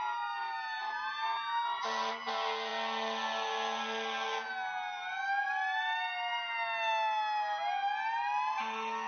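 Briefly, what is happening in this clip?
Several fire engine and police sirens wailing and yelping at once, their rising and falling pitches overlapping.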